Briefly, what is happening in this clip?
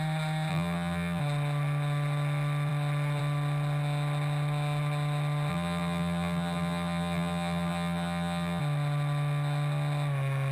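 Multiplex Xeno RC airplane's electric motor and propeller running in flight, heard up close from the airframe.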